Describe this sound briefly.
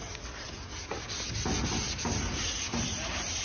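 Hand block-sanding of a Box Chevy's door panel.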